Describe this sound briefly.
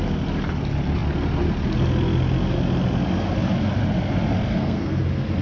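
JCB 403 Plus compact wheeled loader's diesel engine running under load as it drives and manoeuvres carrying a round bale, the revs shifting a little.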